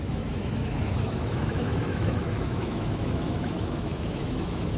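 Steady rushing of churning water in a canal lock chamber, white water stirred up against the lock gates.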